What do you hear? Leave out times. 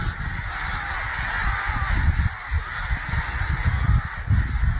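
Chickens fighting.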